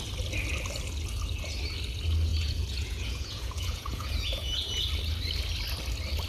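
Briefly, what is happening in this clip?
Small woodland stream trickling and gurgling, with a steady low rumble underneath.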